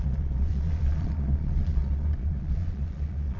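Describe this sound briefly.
A car on the move.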